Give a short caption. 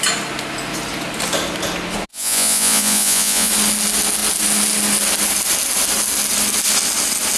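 Manual stick (arc) welding of a cap pass on a steel test plate: the arc crackles and hisses steadily, with a low hum underneath.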